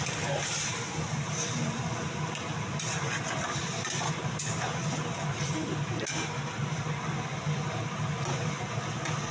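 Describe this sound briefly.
A metal spatula stirring and scraping in a kadai, with frequent light clinks, as pakoras and greens sizzle and bubble in water just added to the pan. A steady low hum runs underneath.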